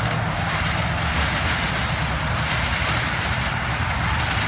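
Devil's Poison ground firework fountain burning, a steady rushing hiss of sparks spraying from the tube.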